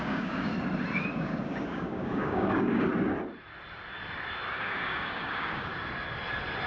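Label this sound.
aircraft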